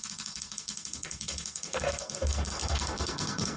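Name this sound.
kitten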